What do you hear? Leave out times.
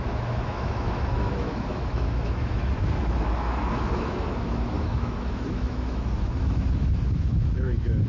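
Steady low rumble of outdoor background noise on the camera's microphone, with wind and distant traffic mixed in and no distinct events.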